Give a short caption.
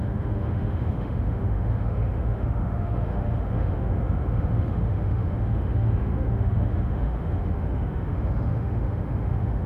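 Steady low outdoor rumble of harbourside background noise.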